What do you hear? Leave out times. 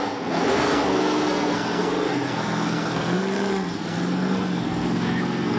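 BIGFOOT #6 monster truck engine running and revving, its pitch rising and falling several times.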